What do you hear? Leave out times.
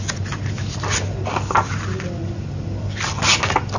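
Hands handling a CD, its plastic jewel case and paper inserts: scattered plastic clicks and paper rustles.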